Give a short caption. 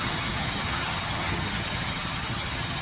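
Steady engine hum under the hiss of a high-pressure water jet spraying glass. The hiss swells several times.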